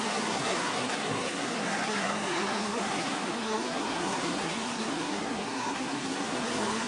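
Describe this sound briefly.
BriSCA F1 stock cars' V8 engines racing round the track: a loud, continuous mass of engine noise that holds steady throughout.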